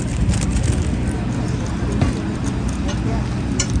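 A passenger ferry's engines running under way, a steady low drone, with people talking on deck.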